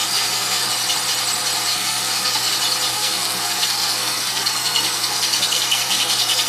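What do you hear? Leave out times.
Drill press motor running while its bit is fed into a stainless steel steak knife.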